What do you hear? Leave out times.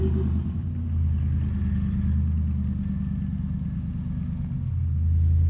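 Engine of a large off-road camper truck running and pulling through mud, its revs rising and falling, with a thin wavering whine above it.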